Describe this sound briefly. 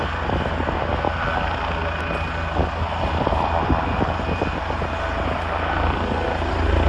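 Police helicopter running on the snow with its rotor turning, a steady drone.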